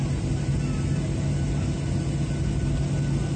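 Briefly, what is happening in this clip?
Steady hum of a jet airliner's cabin on the ground before takeoff.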